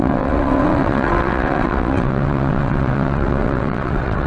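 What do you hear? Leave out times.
Car engine accelerating with road and tyre noise, heard from inside the cabin.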